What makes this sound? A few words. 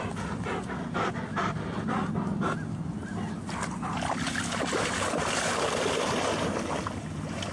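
dog splashing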